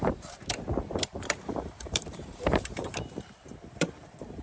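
Footsteps crunching on icy, packed snow at a walking pace of about two steps a second, over a low rumble.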